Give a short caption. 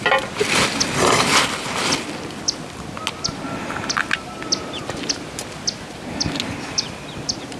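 Hand cutting a vegetable with a knife: a run of small, irregular clicks.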